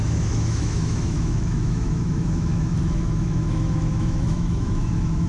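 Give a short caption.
Steady engine drone and road noise of a motorized tricycle (a motorcycle with a sidecar) under way, heard from inside the sidecar.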